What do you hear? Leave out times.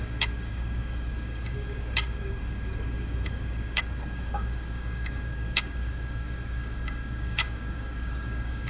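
An opened laptop-size hard drive running with its cover off: the spindle motor hums steadily under a thin whine, with a few scattered sharp clicks.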